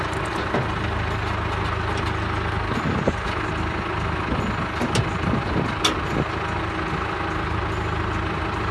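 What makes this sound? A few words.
tractor engine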